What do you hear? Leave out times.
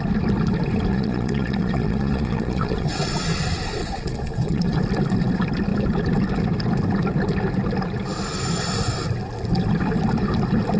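A scuba diver breathing through a regulator underwater.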